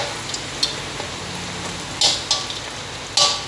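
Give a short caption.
Glutinous rice cakes (jadah) sizzling in hot oil in a wok as they deep-fry.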